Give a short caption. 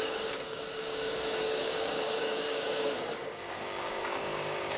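Saeco Royal Cappuccino bean-to-cup machine frothing milk.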